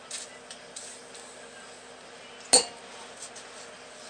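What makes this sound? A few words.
aerosol spray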